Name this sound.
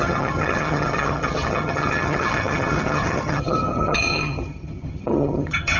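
wheel bearing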